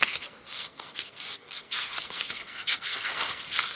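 Pages of a thick paperback booklet being flipped one after another by hand: a run of papery swishes with a few sharp flicks.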